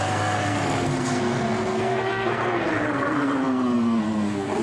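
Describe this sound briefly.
GT racing car engines at high revs.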